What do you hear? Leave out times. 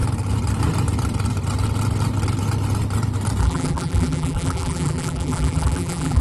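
Fox-body Ford Mustang drag car's engine running with a steady, loud low drone at the starting line.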